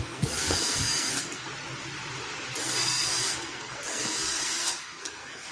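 Handheld power drill-driver whirring in three short bursts of about a second or less each, working screws in the plastic body of an air cooler.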